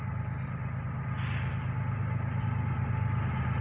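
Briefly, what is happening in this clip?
Approaching diesel freight train led by a GE ES44AC locomotive: a steady low engine rumble that grows louder as it nears.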